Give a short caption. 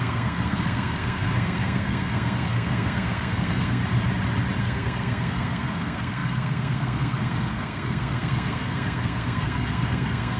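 Homemade magnet-crankshaft machine running, driven by a small 12 V brushed DC starter motor, with its other DC motors turning as generators: a steady mechanical hum and whir.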